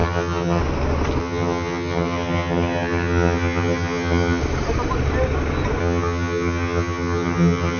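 A steady engine drone from machinery, with a low hum, and faint voices over it.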